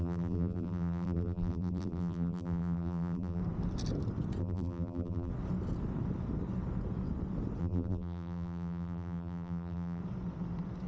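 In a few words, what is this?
moped engine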